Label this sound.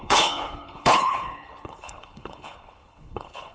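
pistol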